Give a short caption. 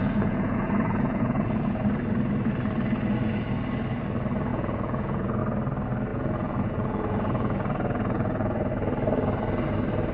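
Airbus Helicopters H130 (EC130 B4) single-engine helicopter in a low hover: steady rotor and turbine noise.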